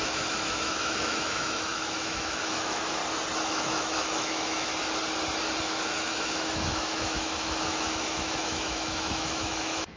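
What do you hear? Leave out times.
Blow dryer running steadily with a constant hum while a freshly bathed Shih Tzu's damp coat is brushed and dried.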